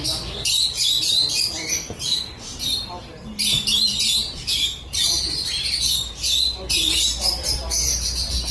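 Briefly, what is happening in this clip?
Small caged pet birds chirping rapidly and continuously in many overlapping high-pitched calls, over a steady low hum.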